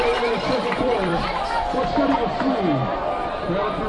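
Stadium crowd: many voices talking and calling out at once at a steady level, the crowd reacting to a made field goal.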